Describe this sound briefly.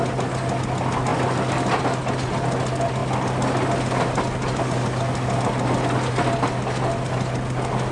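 Belt-driven stationary straw baler running, its mechanism clattering with irregular knocks over the steady hum of the vintage tractor engine that drives it through a flat belt.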